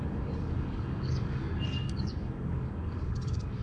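Small birds chirping in short high calls several times, with a quick rattling call about three seconds in, over a steady low outdoor rumble.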